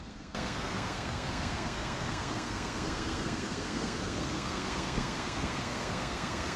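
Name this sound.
waterfall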